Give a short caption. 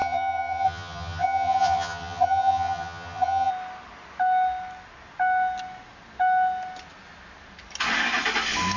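The truck's cabin warning chime sounds: a steady tone.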